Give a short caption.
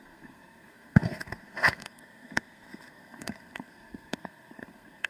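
Water splashing as a brown trout is held in a shallow mountain stream.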